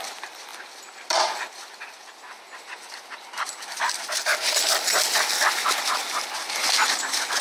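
Dogs panting hard in quick, rough breaths as they run and play, getting busier and louder in the second half. A single sharp knock about a second in.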